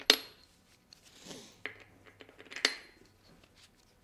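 Steel bolts and nuts clinking as they are handled and pushed into the bolt holes of a VW split-case gearbox case: two sharp metallic clinks about two and a half seconds apart, with a fainter tick between them.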